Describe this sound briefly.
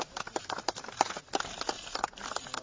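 A small group of people clapping.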